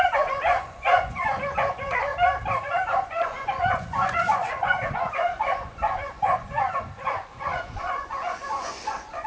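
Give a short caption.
A pack of beagles baying on a rabbit's track, many voices overlapping in constant cry.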